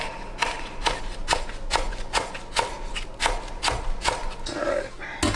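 Chef's knife slicing through a rolled stack of mint leaves and knocking on a wooden cutting board: a steady run of crisp taps, about two and a half a second, that pauses about four and a half seconds in, with one more tap near the end.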